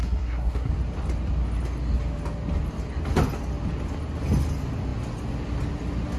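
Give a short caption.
Cabin ambience of a parked Boeing 737-700 airliner: a steady low hum with a few sharp knocks.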